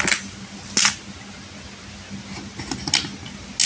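Plastic Lego plates clicking as they are pressed and snapped together by hand: several short, sharp clicks, one near the start, one about half a second in and a few close together near the end.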